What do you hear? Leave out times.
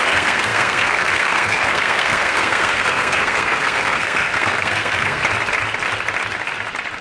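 Studio audience applauding, strong and steady.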